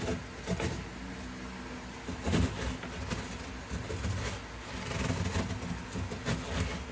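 Wooden knocks and scrapes of a small wooden clamp being handled and set down on a cedar guitar top on a workbench, irregular, with the loudest knock about two and a half seconds in. A steady low hum runs underneath.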